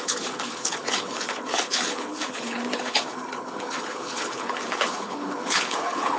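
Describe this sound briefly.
Rustling of a padded waterproof nylon footmuff with scattered clicks and knocks as it is fitted into a pushchair seat.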